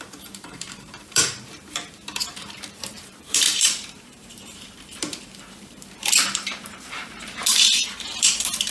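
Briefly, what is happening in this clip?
Scattered small clicks, taps and rattles of hands pulling wire connectors off the loudspeaker drivers and lifting out the crossover board.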